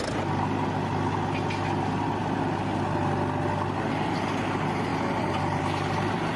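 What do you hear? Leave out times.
Diesel engines of a JCB 3DX backhoe loader and a Mahindra tractor running steadily.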